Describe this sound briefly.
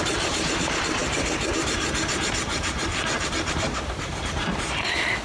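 Felt-tip marker scribbling on shiny coloring-book paper: faint, fast back-and-forth strokes in a quick even rhythm.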